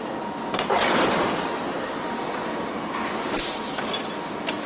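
Car assembly-line factory noise: a steady machine background, with a click and a short hiss about a second in, and a sharp metallic clank a little past halfway as the door-handling rig moves.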